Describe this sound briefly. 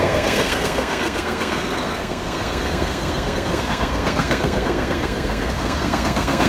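Loaded coal hopper cars rolling past at speed: a steady heavy rumble of wheels on rail, with faint squealing tones now and then.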